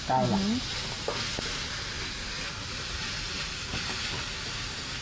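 Chicken, garlic and green vegetables sizzling in hot oil in a round-bottomed wok as they are stir-fried: a steady frying hiss with a few light clicks as the food is stirred.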